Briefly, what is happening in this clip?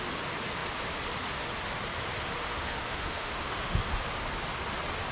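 Steady rush of the Grand Cascade's fountain jets and falling water at Peterhof.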